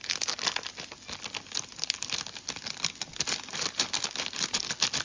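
A small plastic spice packet crinkling in the hand as ground Chinese five-spice powder is shaken out of it: a dense run of quick, sharp crackles.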